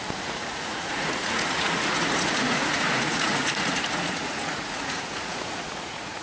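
A bunch of racing bicycles passes on a wet road in the rain: the hiss of tyres on the wet surface swells and fades over a few seconds, with a scatter of sharp clicks as they go by, over steady rain.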